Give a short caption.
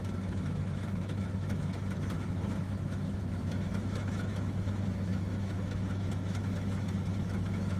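Rice combine harvester's engine and threshing machinery running steadily as it cuts, a deep even hum that grows louder as the machine comes close.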